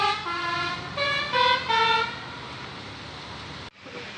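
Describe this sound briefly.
Bus telolet horn of the Basuri type playing a fast tune of short, stepping notes.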